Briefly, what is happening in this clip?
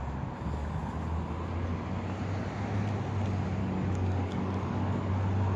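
City street traffic.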